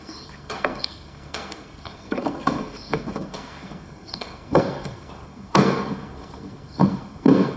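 Cabin air filter housing cover being pushed into place and snapped into its latches: a series of sharp clicks and knocks, the four loudest in the second half.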